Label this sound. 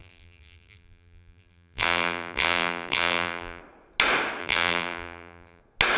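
pistol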